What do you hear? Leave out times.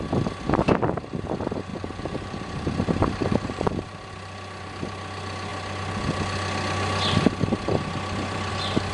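Caterpillar D5K crawler dozer's diesel engine running while the blade is raised, lowered and angled on its hydraulics. The engine note swells and eases under the hydraulic load, with scattered knocks and clunks. This is the blade being cycled to work the hydraulic fluid through the system during start-up.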